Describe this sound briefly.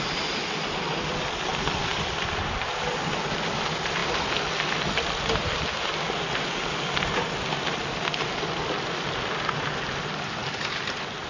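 Gravel bikes passing one after another close by, their tyres crunching and crackling on loose gravel as a steady noise.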